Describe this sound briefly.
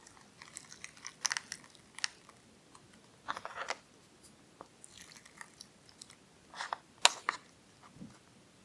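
Screwdriver prying apart a 3D-printed plastic tire mold that was cast without mold release, with the cured silicone tire inside. A dozen or so sharp clicks, cracks and snaps come at irregular moments as the mold and silicone are forced apart, with faint scraping between them.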